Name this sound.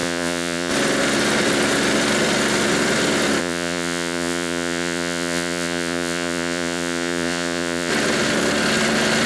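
snowblower engine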